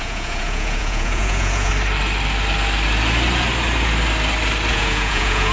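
Diesel engine of an XCMG/Schwing transit concrete mixer truck running steadily while the drum discharges concrete, growing a little louder about half a second in and then holding.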